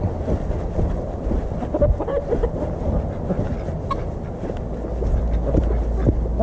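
Wind rumbling on a body-worn camera's microphone, with a few short poultry calls over it.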